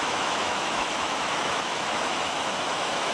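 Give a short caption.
Rushing whitewater of a cascading mountain stream below waterfalls, a steady dense roar.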